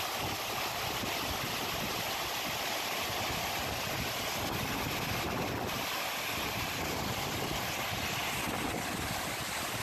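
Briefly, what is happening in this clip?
A waterfall and the rocky stream below it: a steady rush of falling and tumbling water.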